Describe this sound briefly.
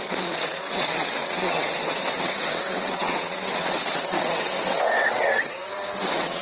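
Husqvarna Aspire 18-volt cordless line trimmer running while its nylon line cuts grass, weeds and perennial stems. The motor's whine rises and falls in pitch again and again as the line bites into the growth.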